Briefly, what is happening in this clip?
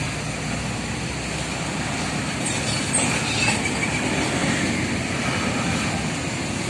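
Mixed road traffic passing close by: cars and motorcycles.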